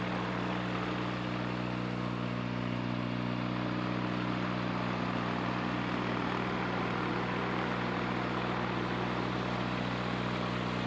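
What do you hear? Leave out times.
Viking 130 hp four-cylinder aircraft engine running steadily on the ground with its propeller turning, a constant even engine note without changes in speed.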